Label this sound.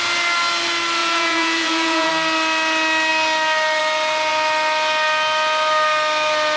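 router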